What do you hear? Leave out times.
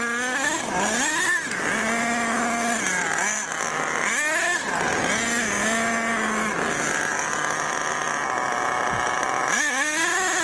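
HPI Savage RC monster truck's 3.5 cc two-stroke nitro engine revving up and falling back again and again as the truck is driven, its pitch rising and dropping in quick throttle bursts. The engine is set to run rich on the high-speed needle.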